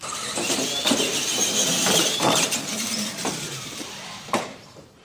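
R/C monster truck running down a tiled straight-line track: a high motor whine over the clatter of tires and chassis on the floor, with several knocks and one sharp knock near the end.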